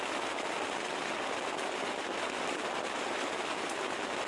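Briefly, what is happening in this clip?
Steady rain falling on lake water and a wooden deck: an even hiss with scattered sharper drip ticks.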